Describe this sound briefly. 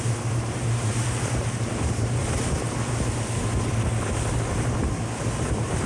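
Wind buffeting the microphone over rushing, choppy sea water, with the low drone of the camera boat's outboard-type motor underneath.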